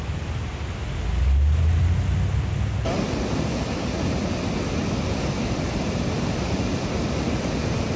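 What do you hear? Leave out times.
Floodwater rushing in a swollen, storm-fed creek: a steady noise of churning water.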